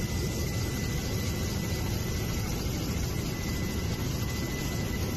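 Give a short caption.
A vehicle engine idling steadily.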